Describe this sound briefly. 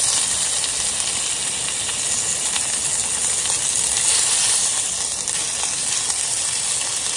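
Thin-sliced meat sizzling in hot oil in a small cast-iron pot.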